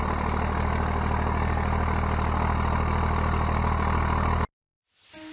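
First-generation Cummins 12-valve diesel truck engine idling steadily, then cut off abruptly about four seconds in.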